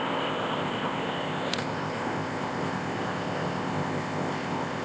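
Steady engine and street noise from a heavy rotator wrecker's diesel engine running at a truck recovery, with a faint click about two seconds in.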